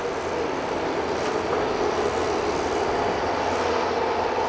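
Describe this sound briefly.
Several hydraulic excavators working at once: a steady engine drone with a few short knocks.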